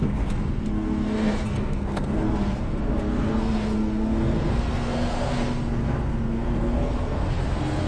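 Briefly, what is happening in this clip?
BMW E81 track car's N54 twin-turbo straight-six, heard from inside the cabin on a track lap.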